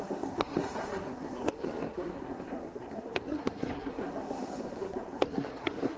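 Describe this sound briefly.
Aerial fireworks display.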